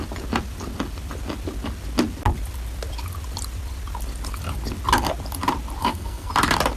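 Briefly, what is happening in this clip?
Close-miked biting and chewing of a chunk of chalk coated in wet chalk paste: wet mouth and lip sounds with irregular sharp crackles and clicks. A steady low hum runs underneath.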